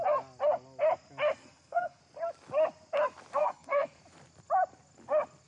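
Beagles barking in a steady run of short barks, about two to three a second, as hounds do when they are on a rabbit's scent.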